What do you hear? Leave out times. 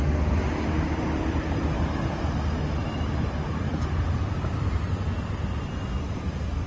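Street traffic at an intersection.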